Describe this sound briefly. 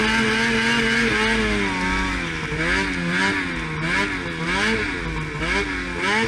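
Snowmobile engine running under load through deep powder, its pitch rising and falling constantly with the throttle.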